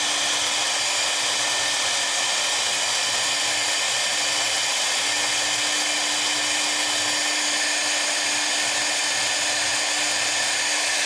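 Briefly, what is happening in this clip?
The two spindles of a double-spindle CNC router run steadily while their V-bits engrave a pattern into a board, giving a constant whine over a cutting hiss.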